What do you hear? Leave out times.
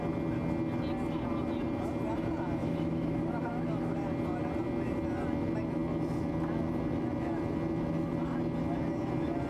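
Steady in-cabin noise of a Boeing 737-800 in flight: the drone of its CFM56-7B turbofan engines and the airflow, with several steady tones held throughout, heard from a window seat beside the wing.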